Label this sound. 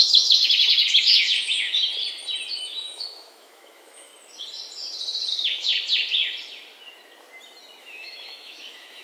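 bird nestlings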